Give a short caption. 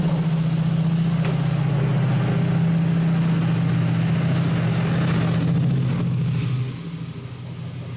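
Class 68 diesel-electric locomotive, with its Caterpillar V16 engine, running under power with a deep, loud drone as it approaches hauling a rake of Mk3 coaches.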